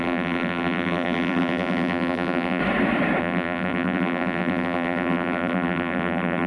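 Freight train wagons rolling past on the track, a steady, even rumble of wheels on the rails.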